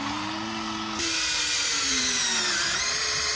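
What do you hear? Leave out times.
Small electric motors and gearboxes of a Huina radio-controlled model excavator whining as it works, the whine repeatedly rising and falling in pitch.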